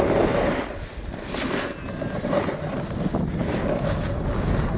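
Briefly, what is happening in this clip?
Wind buffeting the microphone over the scrape and hiss of edges sliding across packed, groomed snow during a fast downhill run, swelling and easing with the turns.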